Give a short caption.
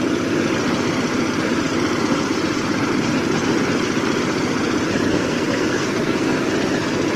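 VST Shakti 130 DI power tiller's single-cylinder diesel engine running steadily while the machine tills soil, with a rapid, even chugging that keeps the same pace throughout.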